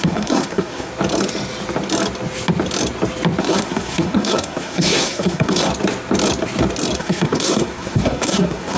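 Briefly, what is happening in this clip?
Hand ratchet clicking over and over as it turns out a rusted Torx-head seat belt anchor bolt, loosened with penetrating oil, that has started to move.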